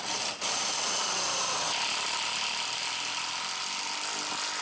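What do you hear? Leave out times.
Cordless drill driving a self-drilling screw into a garage door's steel roller bracket.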